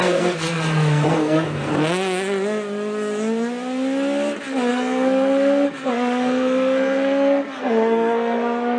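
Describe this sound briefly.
Classic rally cars driven hard one after another. Their engines rev up through the gears in repeated rising steps, and their tyres squeal as they slide sideways through corners.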